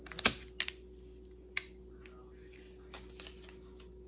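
Scattered light clicks and taps, with one sharper knock about half a second in, over a steady low electrical hum.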